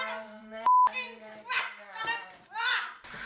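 A woman shrieking and wailing in high-pitched frustration, with no words. About half a second in, a short censor bleep replaces everything else. Near the end the voice stops and only quieter room noise is left.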